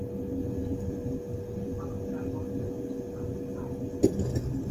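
Steady low kitchen hum with a thin steady tone, and a light tick about four seconds in.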